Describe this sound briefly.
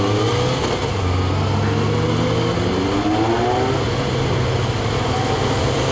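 Motorcycle engine running under way in traffic, its pitch rising in several stretches as the rider accelerates, over steady wind and road noise.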